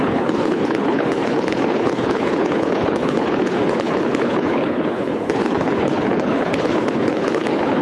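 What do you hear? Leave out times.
Aerial fireworks display: a dense, unbroken barrage of firework bursts and crackling, the bangs running together into a steady loud din with many sharp cracks on top.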